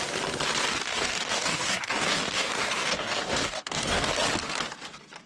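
Plastic bag and crumpled packing paper crinkling and rustling as a mug is unwrapped by hand, dying down near the end.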